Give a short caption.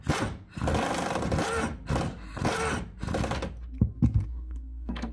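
Cordless impact wrench running in repeated bursts.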